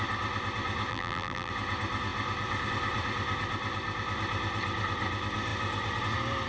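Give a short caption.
A Porsche 935's turbocharged flat-six engine heard from inside the cockpit, pulling away at low speed with a lumpy, pulsing beat. Its pitch rises and falls several times as the throttle is fed in.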